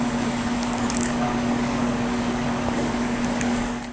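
A steady low hum on one constant pitch over an even hiss of room noise, with a few faint clicks about a second in.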